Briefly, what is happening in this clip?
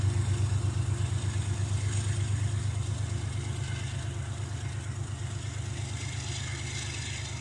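Departing Amtrak passenger train, its coaches rolling past on the rails with a low diesel engine hum and a fast rhythmic wheel clatter. The whole sound fades steadily as the train pulls away.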